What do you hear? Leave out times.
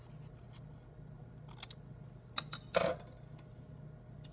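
Scissors snipping construction paper in a few sharp clicks.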